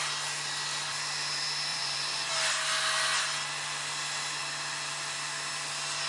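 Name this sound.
hair dryer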